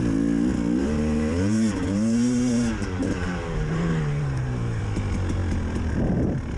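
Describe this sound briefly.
Off-road motorcycle engine revving, its pitch climbing and falling again several times as the throttle is opened and closed.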